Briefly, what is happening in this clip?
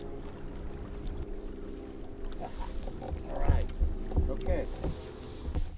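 Fishing boat on the water.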